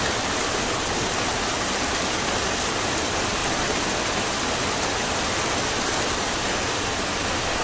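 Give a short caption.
Heavy rain pouring down steadily: an even, dense hiss that does not let up.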